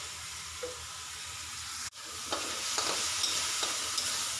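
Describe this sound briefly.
Shrimp, garlic, onion and tomato sizzling in hot oil in a steel wok while a metal spatula stirs and scrapes the pan.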